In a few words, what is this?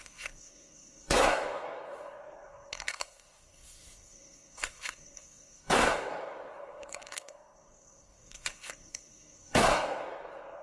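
pistol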